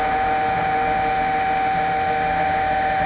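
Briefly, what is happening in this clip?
Mitsubishi VPX indexable end mill side-milling SCM440 alloy steel at 2300 rpm, cutting with a steady ringing tone of several pitches.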